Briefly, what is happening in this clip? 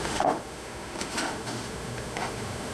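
Heat-softened glue under a JL Audio 12W7 subwoofer's upper cone giving way as a large flat-bladed screwdriver pries it up, heard as irregular small clicks and crackles.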